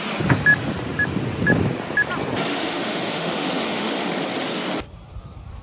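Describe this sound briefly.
Steady street noise.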